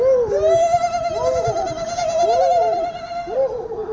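Men whooping and hooting: one voice holds a long, wavering high "ooo" for about three and a half seconds while another gives a run of short rising-and-falling "ooh" hoots.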